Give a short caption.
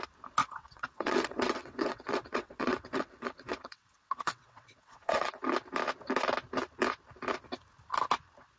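Close-miked crunching as a dry, crumbly white block is bitten and chewed.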